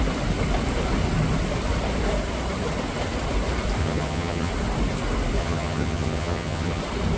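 Heavy rain falling steadily on the surface of a lake, an even, unbroken hiss.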